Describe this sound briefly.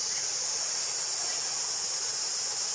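Steady high-pitched insect chorus.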